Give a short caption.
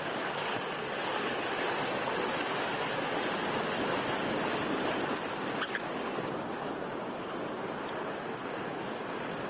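Fast water rushing and churning around a rider on a wild-water river slide, heard from right at the water surface.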